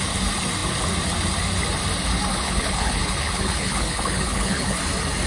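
Fountain jet splashing steadily into its stone basin.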